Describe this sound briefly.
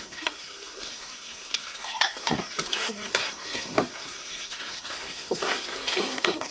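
Dishes and cutlery clattering, with water running, as a meal is readied in the kitchen.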